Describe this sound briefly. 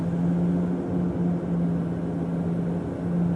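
Turboprop engine and propeller drone heard from inside the cabin of a high-wing turboprop airliner on its landing approach: a loud, steady low hum that wavers slightly.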